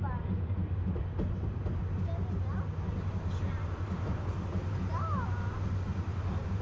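Brienz Rothorn Bahn rack railway train running, a steady low rumble with a fast flutter heard from the open carriage. Passengers' voices break in briefly at the start, a little past the middle and at the end.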